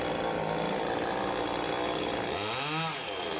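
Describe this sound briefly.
Small two-stroke top-handle chainsaw running at high revs while cutting into a wooden stump. Its engine note falls and climbs back several times as the throttle is eased off and opened again between cuts.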